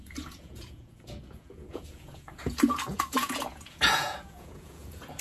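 A person drinking from a plastic shaker bottle in soft gulps and swallows, then a breathy exhale about four seconds in after lowering the bottle.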